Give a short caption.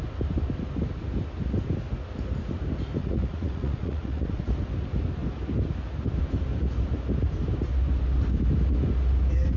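A tugboat's diesel engines heard inside the wheelhouse as a steady low rumble.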